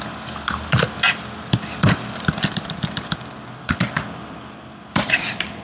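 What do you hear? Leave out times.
Keystrokes on a computer keyboard, a few sharp clicks at a time with pauses between.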